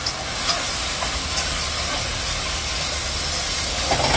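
Beef stir-frying with soy sauce in a hot skillet, sizzling and hissing steadily as it is tossed with chopsticks, with a few light clicks of the chopsticks on the pan and a short louder knock near the end.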